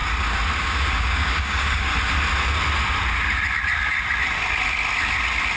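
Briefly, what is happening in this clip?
Racing kart engine running hard, its pitch climbing and falling back several times as it accelerates and lifts, over a steady low rumble.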